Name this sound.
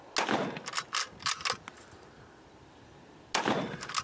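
rifle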